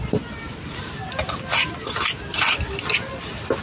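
A metal spoon scraping and clinking in a small bowl: a low knock near the start, a run of short scrapes in the middle, and another knock near the end.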